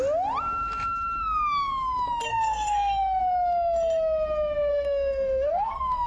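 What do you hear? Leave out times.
Police siren wailing.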